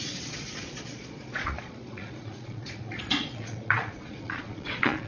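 Roast ducks being handled at a charcoal drum oven: a hiss that fades over about the first second, then scattered light taps and clicks as the ducks are hung on the rack.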